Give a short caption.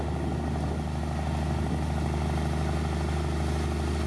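Diesel engine of heavy road-building machinery running steadily.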